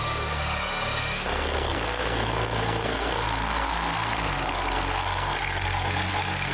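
A sliding miter saw's motor running with a steady whine as it cuts a wooden board. About one and a half seconds in, this gives way to an electric jigsaw sawing through the board.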